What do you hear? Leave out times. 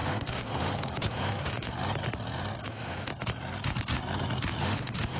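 The supercharged Hemi V8 of a mini rod pulling tractor is warming up, idling with a rough, uneven run of sharp pops over a low rumble.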